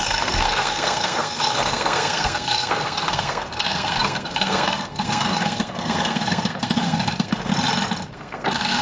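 One-ton manual chain hoist being hand-pulled to lift a heavy load: the hand chain rattles through the hoist with continuous clattering and clicking.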